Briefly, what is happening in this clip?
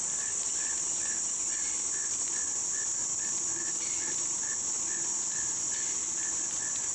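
Insect chorus: a steady high-pitched drone.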